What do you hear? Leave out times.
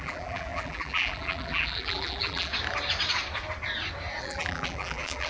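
Many small birds chirping and calling together in a busy outdoor chorus.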